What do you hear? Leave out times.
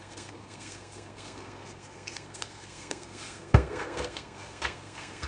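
Cardboard box and paper inserts handled by gloved hands: scattered rustles, slides and light taps.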